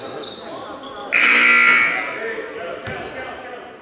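A gymnasium buzzer sounds once, briefly, about a second in, and echoes in the gym.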